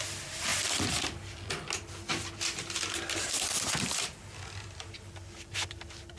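Paper-wrapped parcels being handled and set down on a conveyor belt: quick clattering knocks with two heavier thumps, the second about three and a half seconds in. After that only the steady hum of the conveyor running.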